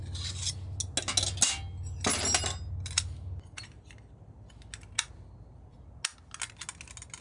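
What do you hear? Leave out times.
Metal camp kitchen gear being handled: many separate clicks, clinks and taps as items are set down and a folding metal coffee dripper is opened.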